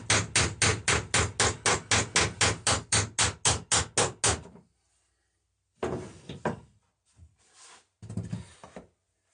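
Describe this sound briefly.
Rapid light hammer blows on copper boat rivets, peening them over in the wooden planking.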